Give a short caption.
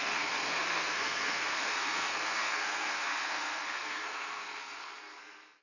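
Mitsubishi MT16D compact tractor's diesel engine running under load while its Komondor SFK-105 drum mower spins and cuts tall grass: a steady engine hum under a dense hiss.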